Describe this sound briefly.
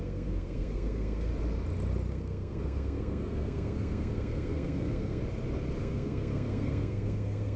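Motorcycle engine running at low speed in slow traffic, a steady low hum under a heavy rumble of wind and road noise.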